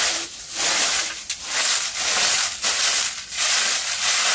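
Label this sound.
scraping tool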